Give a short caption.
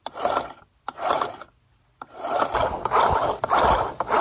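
The rotors of an Eaton M90 supercharger being turned back and forth by hand, giving a rasping, ratchet-like gear rattle in uneven strokes. It is a check for rotor play and metal rubbing after the needle bearings were pressed in to just behind flush, and some play remains.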